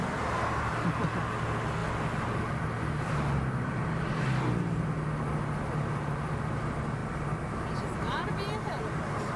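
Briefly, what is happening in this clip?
Car engine and tyre noise heard from inside a moving car, running steadily.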